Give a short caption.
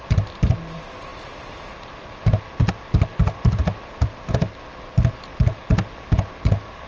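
Computer keyboard being typed on.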